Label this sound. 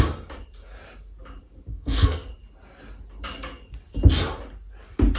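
breathing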